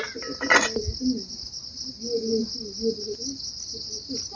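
Insects chirring in a steady, high, continuous drone, with faint voices talking underneath and two sharp knocks within the first second.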